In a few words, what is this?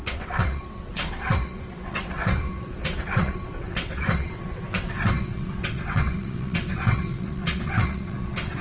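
train bell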